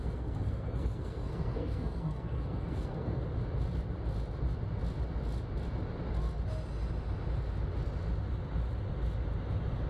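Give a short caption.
Subway train in motion, heard from inside the front car: a steady, loud rumble of wheels on rails that holds level throughout as the train runs from the tunnel into a station.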